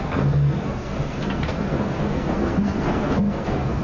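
Strong wind buffeting a microphone at the top of a racing yacht's mast: a steady rushing noise with deep rumbling, over the sea below.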